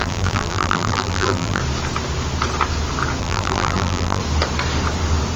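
Origami paper crinkling and rustling as hands fold and crease it, a stream of small irregular crackles over a steady low hum.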